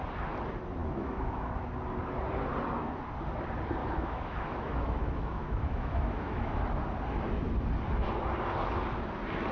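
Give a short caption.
Audi S3 Cabriolet's turbocharged four-cylinder engine pulling under acceleration, its note rising in pitch several times, over steady tyre and road noise.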